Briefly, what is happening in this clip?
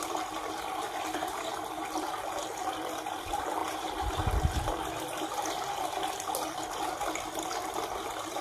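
Water from a cement cascade fountain falling from stacked pots into the basin pool: a steady splashing trickle.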